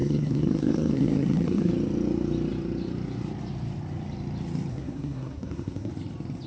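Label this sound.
vehicle engine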